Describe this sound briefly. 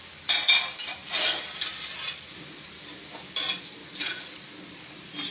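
Rice-flour chips deep-frying in hot oil in a wok: a steady sizzle, broken by a slotted spoon scraping and clinking against the pan a dozen or so times.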